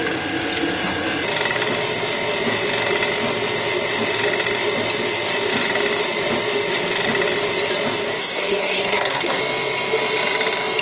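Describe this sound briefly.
Large metal-turning lathe running, its gears whining steadily over a constant mechanical clatter. The whine steps to a slightly different pitch a few times.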